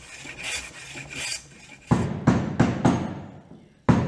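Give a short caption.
A bandsaw runs steadily as a hardwood board is fed through it.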